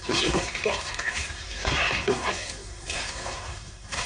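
Metal spoon stirring a watery mix of mince, soaked lentils and spices in a stainless steel pot: liquid sloshing with a few scrapes and knocks of the spoon against the pot, quieter in the last second or so.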